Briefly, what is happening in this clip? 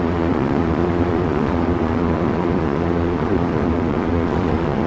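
Montréal Métro rubber-tyred train running steadily in a tunnel, heard from inside the car: a constant rumble with a steady hum underneath.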